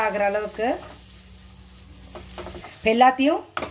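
Small banana-rava balls shallow-frying in coconut oil in a nonstick pan: a soft, steady sizzle, with a metal spatula stirring and turning them.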